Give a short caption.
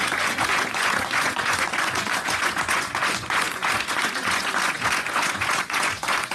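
Audience applauding.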